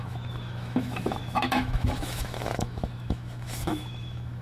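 Light clatter and a scatter of short knocks and clicks from a plastic oil funnel being handled and fitted into a tractor's engine oil filler neck, over a steady low hum.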